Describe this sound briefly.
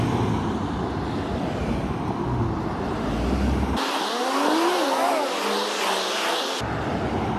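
Road traffic: cars driving past, their engine notes rising in pitch as they accelerate.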